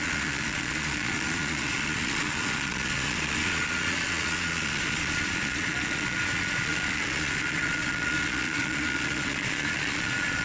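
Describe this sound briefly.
Wood-plastic composite factory machinery (extruders, mixers, fans) running: a loud, steady industrial din with a constant high whine over a lower hum.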